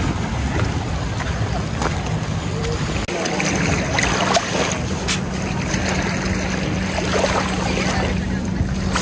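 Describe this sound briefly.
Motorcycle running at a steady speed while riding, under heavy wind noise on the microphone.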